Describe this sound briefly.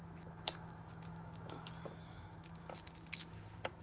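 Fingers and long acrylic nails peeling and cracking a shellfish shell: scattered small clicks and cracks.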